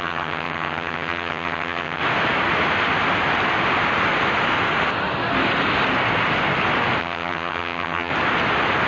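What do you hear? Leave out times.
Steady rush of fast-flowing floodwater and heavy rain.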